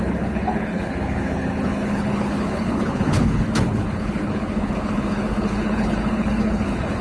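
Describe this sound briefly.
Volvo EC700 crawler excavator's diesel engine running under working load, its steady note shifting slightly in pitch now and then.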